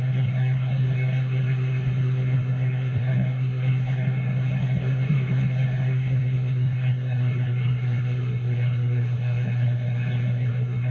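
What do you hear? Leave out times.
Motorcycle engine running at a steady cruising speed, a constant low drone, with a steady rush of wind and road noise.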